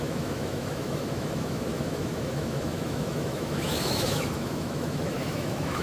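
Electric RC scale crawler straining up a rock slab, a steady drone of motor and tyres. A short scraping burst comes about four seconds in, and another near the end as the truck tips over backwards onto its roof.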